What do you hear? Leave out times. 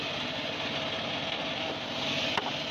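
Homemade engine-driven circular sawmill running steadily, its large blade ripping lengthwise through a mahogany log. The cutting noise eases off briefly a few times between passes.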